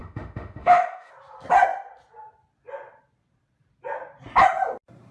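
A dog barking, five barks spread over about four seconds, the first, second and last the loudest, after a quick run of light taps.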